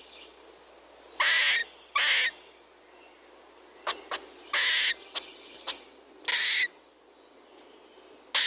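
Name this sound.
squirrel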